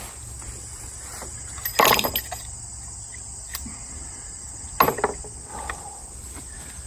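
Two sharp knocks with a short ring, about three seconds apart, as a Smith & Wesson 500 revolver is handled on a wooden picnic table. A steady high chirr of insects runs underneath.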